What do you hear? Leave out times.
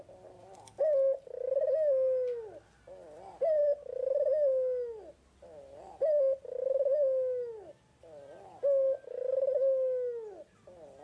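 White red-eyed Barbary dove (puter putih) cooing over and over.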